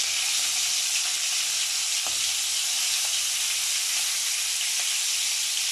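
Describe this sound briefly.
Hilsa fish heads sizzling as they are laid into hot oil in a kadai.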